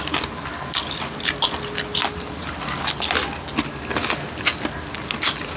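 Close-miked eating sounds: chewing and biting crispy fried food such as fried tilapia and crispy pork sisig, with scattered small crunches, clicks and lip smacks at an uneven pace.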